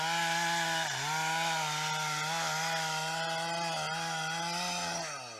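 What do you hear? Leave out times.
Stihl two-stroke chainsaw revving to full speed and sawing through a log in several bursts.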